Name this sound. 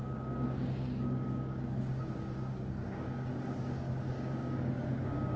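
reversing alarm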